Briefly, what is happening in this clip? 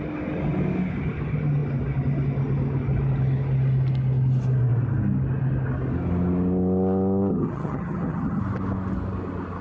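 Renault Clio 3 1.2 TCe turbocharged four-cylinder with a remap and a de-catted 55 mm stainless exhaust, heard from the moving car.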